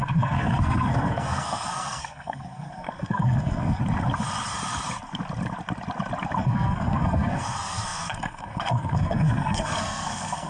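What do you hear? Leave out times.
Scuba diver breathing through a regulator underwater: a hiss on each inhale and a bubbling rumble as each breath is exhaled, five breaths at a steady pace.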